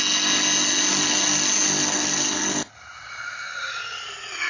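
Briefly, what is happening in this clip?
Loud, steady rasping of tool work on metal in two long stretches, broken by a few short bursts.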